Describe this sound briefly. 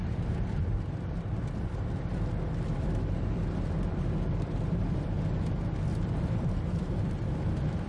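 Steady low rumble of a car, heard from inside the cabin, with no distinct knocks or clicks.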